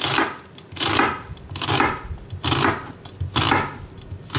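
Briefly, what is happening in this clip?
Chef's knife slicing an onion on a wooden cutting board.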